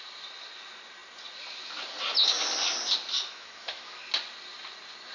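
Birds chirping, with a short rush of noise a little before halfway, then three sharp, separate taps from a woodpecker pecking at the wood of its nest hole.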